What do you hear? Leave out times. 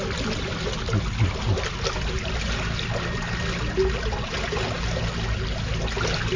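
Water trickling and pouring steadily into a small field channel, with a faint low hum underneath.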